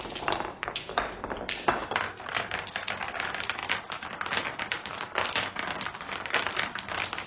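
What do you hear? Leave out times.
Glass marbles rolling through wooden Cuboro marble-run blocks and clattering into a pile of other glass marbles: a dense, continuous clicking of glass on wood and glass on glass.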